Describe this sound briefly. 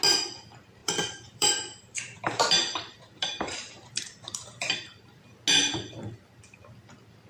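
Metal spoon and fork clinking and scraping against a plate while eating, in short irregular clinks.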